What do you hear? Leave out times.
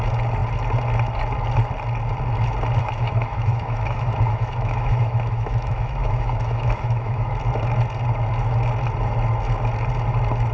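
Riding noise picked up by a handlebar-mounted GoPro Hero 4 on a moving bicycle: wind on the camera and the tyres rolling over asphalt, heard as a steady, loud low rumble with an even hiss above it.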